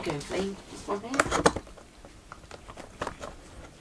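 A cardboard box being handled and cut open with a knife: a few sharp clicks and scraping ticks, louder about one and a half seconds in, with a faint low murmuring voice near the start.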